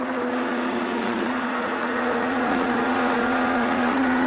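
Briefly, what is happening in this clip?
Air-cooled inline-four engine of a 1170 cc P&M Kawasaki race bike held at high revs under full throttle, heard onboard with wind rushing past.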